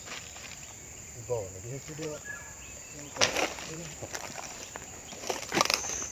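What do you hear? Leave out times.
Hoe digging in soil and palm litter.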